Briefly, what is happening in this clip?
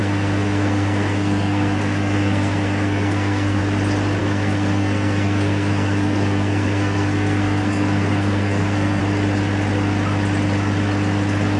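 Steady hum of an aquarium pump, a low drone with fainter overtones, over an even hiss of moving water.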